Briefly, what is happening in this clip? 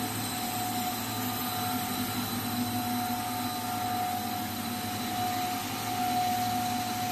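HDPE/LDPE plastic pipe extrusion line running: a steady machine hum from its motors and pumps, with a steady mid-pitched whine over it.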